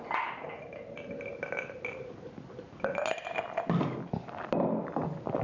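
Supplement bottles and capsules being handled, with a series of light clinks and knocks and a few short ringing clinks.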